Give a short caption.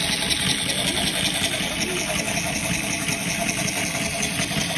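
Motor-driven model oil pumpjack desk toy running fast: a small electric motor whining steadily under a rapid, even clatter from its crank and linkage.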